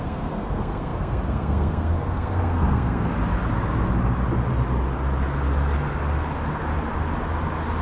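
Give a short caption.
City street traffic: cars driving past over a steady rush of road noise.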